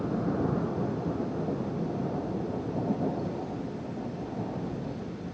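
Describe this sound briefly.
Thunder from a lightning strike.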